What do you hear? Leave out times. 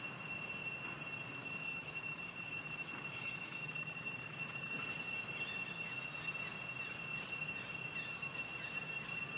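Steady high-pitched insect drone: one unbroken shrill tone with a fainter overtone above it, over a low steady hum.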